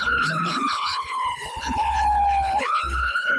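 Ambulance siren wailing: one long tone that slowly falls in pitch for nearly three seconds, then sweeps quickly back up near the end.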